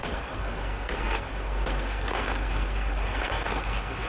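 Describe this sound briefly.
A blade chopping at banana plant stems: a few sharp knocks over the rustle of dry banana leaves.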